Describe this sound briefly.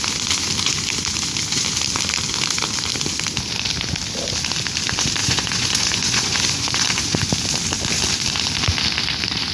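Dry grass and leaf litter burning along a low fire front: a steady hiss with a dense run of sharp crackles and pops.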